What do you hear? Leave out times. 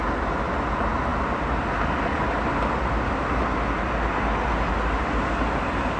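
A car driving on city streets.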